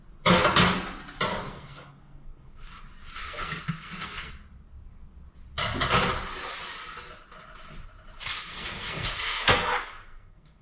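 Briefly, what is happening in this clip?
Kitchen handling noises: cupboard doors and drawers opened and shut and things knocked and set down, in a string of separate clatters.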